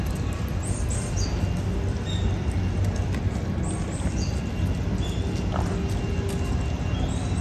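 Outdoor ambience: a steady low rumble, with small birds giving groups of short, high chirps about half a second in, around three and a half seconds in and again near the end.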